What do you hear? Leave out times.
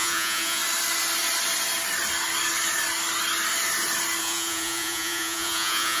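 Hair dryer running steadily at full blow, with a constant motor whine under the rush of air.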